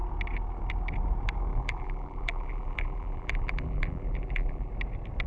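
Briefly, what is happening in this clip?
Bizon BS Z110 combine harvester's diesel engine running steadily.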